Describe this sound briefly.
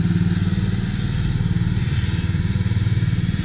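Engine of an Allett Buckingham cylinder lawn mower running steadily while the machine mows.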